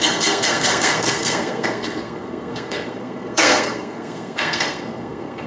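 Hand ratchet wrench clicking rapidly and evenly, about six or seven clicks a second, as a bolt on the chipper shredder's cover is turned. The clicking stops a little under two seconds in. About two seconds later comes one sharp metallic clank, the loudest sound here, and a lighter knock a second after it.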